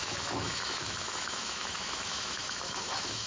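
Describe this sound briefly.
Tapioca cutlets deep-frying in hot oil.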